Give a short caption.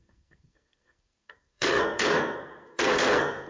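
Handgun shots echoing in an indoor shooting range during a practical-shooting stage, about thirty in all, each with a ringing tail off the walls.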